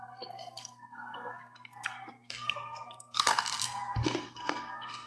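A person eating up close: wet chewing and mouth smacks of instant noodles, with a louder crunchy bite of raw cucumber a little past halfway and a brief low thump just after.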